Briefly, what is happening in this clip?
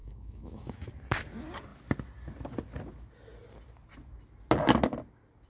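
Irregular clicks, scrapes and knocks of hand tools and metal parts being handled during car repair work.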